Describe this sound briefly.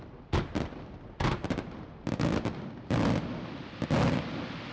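Aerial firework shells bursting in rapid succession, sharp bangs coming close together in clusters.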